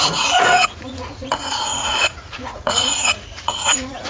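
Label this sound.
rooster, axe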